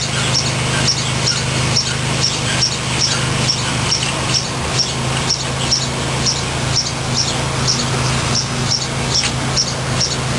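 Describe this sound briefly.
A steady low hum.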